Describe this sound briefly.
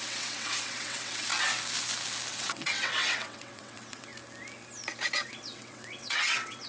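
Metal spatula scraping across a Blackstone steel flat-top griddle as thick-cut bacon is pushed and lifted, with the fat sizzling underneath. Several short, sharp scrapes over a steady sizzle.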